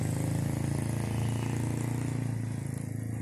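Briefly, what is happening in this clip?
Engine of a motor vehicle passing close by.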